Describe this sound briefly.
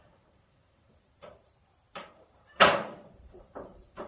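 Hammer nailing corrugated iron roofing sheets onto a timber roof frame.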